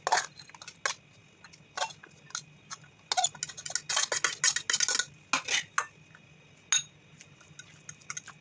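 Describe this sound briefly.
A metal fork clinking and scraping against ceramic bowls and plates as chopped vegetables are scraped in and stirred together. The sound is made of irregular sharp taps.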